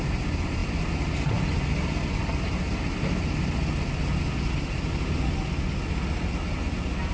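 Ford F-150 engine idling, heard faintly and steadily from inside the cab, with one light click about a second in.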